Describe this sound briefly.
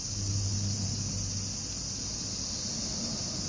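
Outdoor ambience: a steady high-pitched insect chorus over the low hum of distant traffic that swells and fades.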